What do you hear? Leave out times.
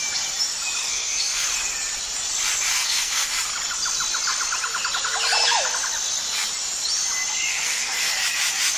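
Outdoor nature ambience: birds calling and chirping over a steady, high insect buzz.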